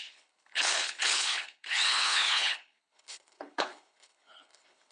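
Milwaukee Fuel brushless cordless power tool running in two runs of about a second each, backing out the bolts of an engine's oil pump and balancer shaft assembly. The pitch falls during the second run, and a short knock follows about a second later.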